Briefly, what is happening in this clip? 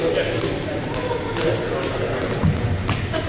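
Dodgeballs thudding and bouncing on a hardwood gym floor in a string of short, sharp hits, echoing in a large gymnasium.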